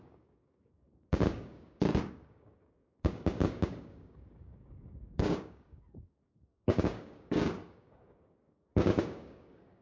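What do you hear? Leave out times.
Aerial fireworks going off in quick succession.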